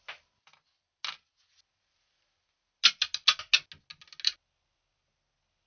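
Small rusty metal padlock parts clicking and clinking against each other as they are handled: two single clicks, then a quick run of about ten sharp clinks around three to four and a half seconds in.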